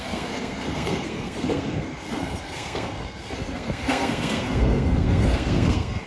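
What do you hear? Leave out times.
Container freight train's flat wagons rolling past close by: a continuous rumble with the wheels clattering over the rail joints.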